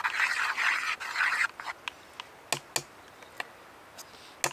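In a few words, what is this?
utensils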